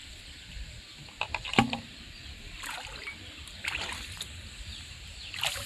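A few short knocks and light splashes as a plastic-bottle float is handled and set into pond water. The sharpest knock comes about two seconds in.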